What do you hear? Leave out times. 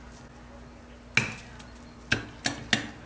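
Pressed-steel toy truck parts clinking and tapping against each other as they are fitted together by hand.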